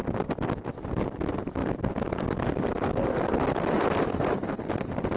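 Touring motorcycle riding at speed, its engine and road noise under heavy wind buffeting on the microphone that comes in rapid irregular gusts.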